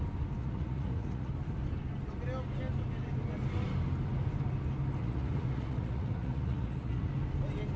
Guayaquil, Équateur - in the bus
Guayaquil, Ecuador, 17 December 2014